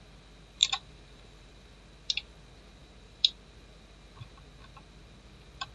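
Computer mouse clicking: about six short, isolated clicks a second or so apart, some as a quick press-and-release pair, over near silence.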